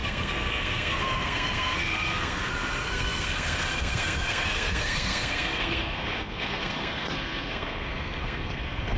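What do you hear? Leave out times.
Traxxas TRX-4 RC crawler's electric motor and gears whining.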